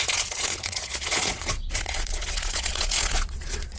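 Packaging crinkling and rustling as it is handled, in quick irregular crackles, with a brief pause a little under halfway through.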